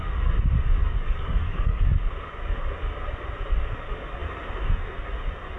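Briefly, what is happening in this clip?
Heavy rain on a CCTV camera's microphone.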